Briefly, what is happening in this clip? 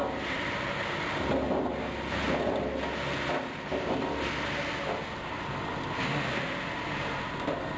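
Rotary herb dryer with an automatic stirrer running with a steady motor hum.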